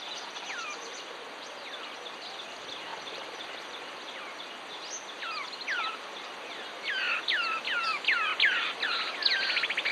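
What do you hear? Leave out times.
A flock of common babblers calling together: many short whistled notes sliding in pitch, mixed with rapid trills.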